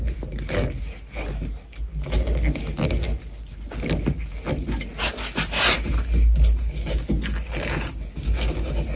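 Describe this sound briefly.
Victorinox pocket knife's steel awl being twisted back and forth to bore through a softwood block: faint, irregular scraping and rubbing of steel reaming into wood.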